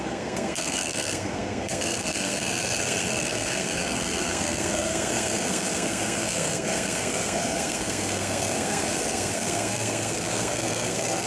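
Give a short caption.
Electric arc welding.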